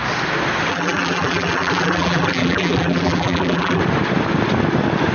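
Wind rushing over the microphone of a riding cyclist's camera, building as the bicycle gathers speed, with a few sharp clicks and rattles about two and a half seconds in.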